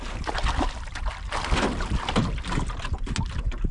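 Wind buffeting the microphone, with small waves slapping and knocking against a canoe's hull in an irregular patter.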